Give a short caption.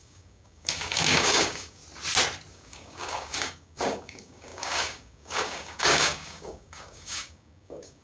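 Old papers rustling and crunching in a dozen or so irregular short bursts, as paper and debris strewn on the floor are stepped on or handled.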